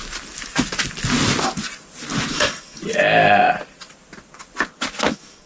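A climber's effort grunts and a strained, drawn-out yell, at its longest about three seconds in, as he pulls through hard moves on an overhanging boulder. Several sharp taps are mixed in, the loudest about two and a half seconds in.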